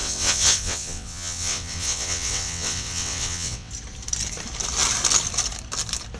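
Paper instruction sheet rustling as it is handled and laid into a cardboard box, then a clear plastic bag of model-kit parts crinkling under the hand, with the loudest crinkles about four and a half seconds in.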